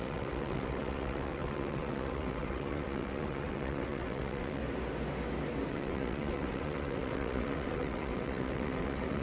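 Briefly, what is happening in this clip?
Steady background hiss with a low hum, like a running fan or air conditioner, unchanging throughout.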